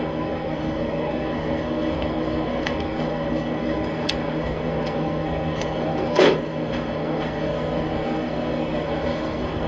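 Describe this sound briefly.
Sparse metallic clicks and clinks of hand tools, screws and steel parts against a motorcycle's aluminium primary cover.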